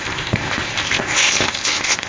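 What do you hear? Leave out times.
Close-up crunching of Doritos tortilla chips being chewed, with the foil chip bag crinkling.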